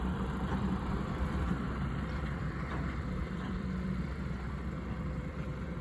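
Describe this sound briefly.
Mahindra tractor's diesel engine running steadily, with a few brief knocks.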